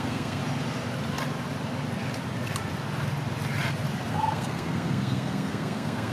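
Outdoor background: a steady low hum with a few faint clicks, and one brief high chirp about four seconds in.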